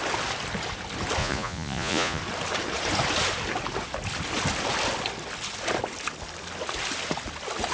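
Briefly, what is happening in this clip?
Small sea waves lapping and slapping irregularly against the edge of a wooden pier, with wind buffeting the microphone.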